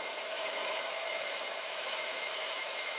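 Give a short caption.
Vertical milling machine spindle running steadily, spinning round stock in a collet against a lathe bit clamped in the vise, turning the stock's diameter down.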